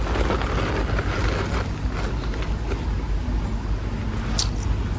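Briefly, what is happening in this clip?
Outdoor ambience.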